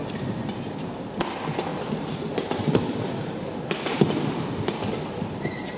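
A badminton rally: about six sharp racket-on-shuttlecock hits, irregularly spaced and some less than half a second apart, over the steady noise of an indoor arena, with a brief high squeak near the end.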